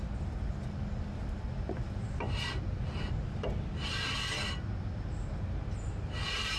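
Two short metal-on-metal scraping rubs at a truck's rear brake rotor and hub, each under a second and a couple of seconds apart. A few light metallic clicks come before them.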